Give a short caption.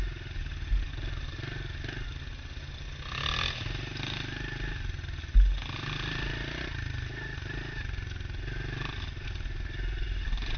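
Dirt bike engine ridden on a rough trail, the throttle opening and closing over and over, with clattering and a few heavy thumps.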